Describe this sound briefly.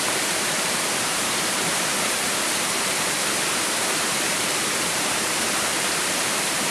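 Water spilling over a broad river weir: a steady, hissing rush that does not change.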